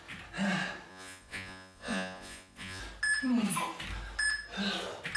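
A man breathing hard in forceful exhales during jump squats, about one every three-quarters of a second. In the last couple of seconds a workout interval timer beeps about once a second, counting down.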